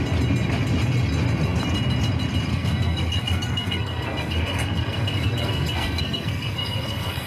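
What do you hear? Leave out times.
A freight train of empty bulkhead and centerbeam flatcars rolling past at close range. The wheels rumble steadily on the rails, with scattered clanks and rattles and a thin, steady high whine over the top.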